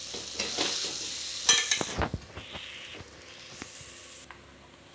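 Metal spatula scraping and stirring thick cooked masala stuffing around a metal kadhai, with a light sizzle. A few sharp scrapes come in the first two seconds, the loudest near the end of them, and then it quietens.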